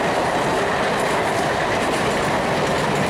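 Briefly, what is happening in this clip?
An express train passing close by on the next track, its coaches' wheels clattering over the rail joints in a loud, steady rush, heard from aboard a moving electric local train.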